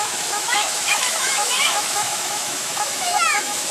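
Water rushing steadily down a small rock cascade into a swimming pool in a stream, with short shouts and voices breaking in over it several times.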